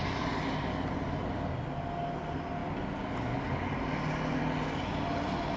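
Plow pickup truck stuck in deep snow, its engine running and revving in two swells, one at the start and another about four seconds in, as it tries to drive out.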